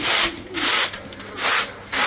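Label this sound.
broom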